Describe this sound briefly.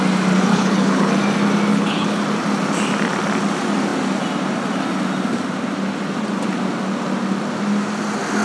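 Street traffic on a busy town road: motorbikes and cars passing close.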